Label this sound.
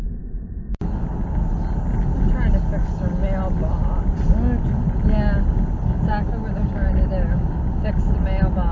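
car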